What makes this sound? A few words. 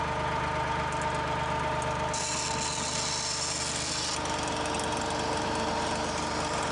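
tractor engine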